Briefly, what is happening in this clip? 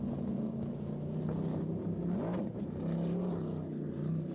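High-performance speedboat outboard engines running hard at speed, a steady drone under rushing water and spray from the hulls.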